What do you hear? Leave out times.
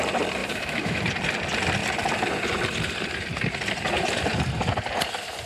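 Santa Cruz Heckler electric mountain bike riding down a rocky dirt singletrack: tyres crunching over dirt and stones, with continual knocks and rattles from the bike over the bumps.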